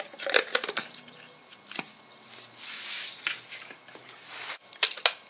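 Kitchen handling noises: scattered light clicks and taps, with two brief rustles in the middle and three quick sharp clicks near the end, as spices and peppercorns are handled over the meat.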